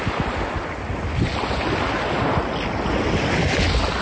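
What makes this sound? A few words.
sea waves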